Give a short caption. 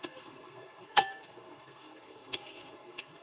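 Metal fork tapping and scraping against a white ceramic bowl as it turns a bread roll in beaten egg: scattered light clinks.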